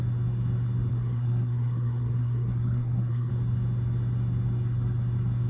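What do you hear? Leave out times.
Steady low electrical hum from a powered-on pinball machine.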